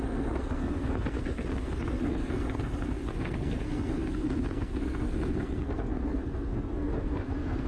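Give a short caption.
Wind rushing over the microphone of a camera moving at bike-racing speed: a loud, steady roar heaviest in the low end, with a steady hum running underneath.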